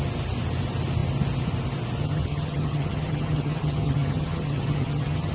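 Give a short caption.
Steady, high-pitched chorus of insects such as crickets, an unbroken drone, over a faint low background hum.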